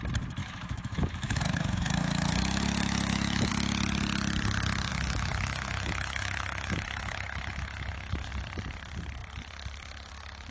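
Predator 212cc single-cylinder four-stroke engine on a homemade tracked snow bike running near idle, then revving up about one and a half seconds in as the bike pulls away through deep snow. The engine then fades slowly as the bike moves off.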